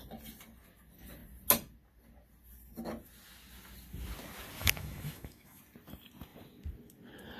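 Light handling sounds as a screw is backed out and a metal roller bracket is pulled off the top of a wooden sliding closet door: soft rubbing and scraping, with a sharp click about one and a half seconds in and another about four and a half seconds in.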